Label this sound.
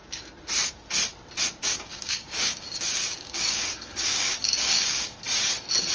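spray can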